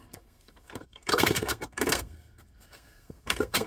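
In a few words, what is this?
clicking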